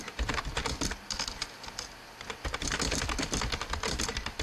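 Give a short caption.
Typing on a computer keyboard.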